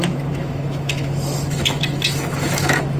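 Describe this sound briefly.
Small plastic clicks and taps as Bitty Pop mini figures and their clear plastic display case are handled.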